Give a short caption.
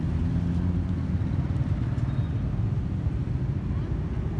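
Steady low rumble of street traffic from motorbikes and cars, with a few short horn toots scattered through it.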